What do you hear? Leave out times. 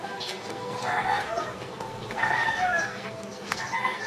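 Chickens calling in a series of four short calls, each falling in pitch.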